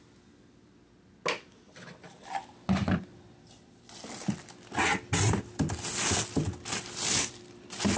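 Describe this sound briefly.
Hands tearing and crinkling something dry, in irregular bursts with a few sharp knocks, over a faint steady hum.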